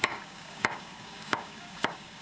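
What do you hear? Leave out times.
Kitchen knife chopping on a wooden cutting board.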